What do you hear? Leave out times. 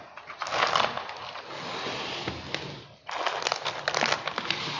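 Small stones rattling and clattering as they pour out of a bait-boat hopper into a plastic crate and are handled. The sound comes in irregular noisy bursts.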